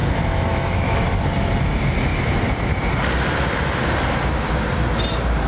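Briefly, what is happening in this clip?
CFMOTO 300NK motorcycle's single-cylinder engine running while riding on the road, under a steady rush of wind noise.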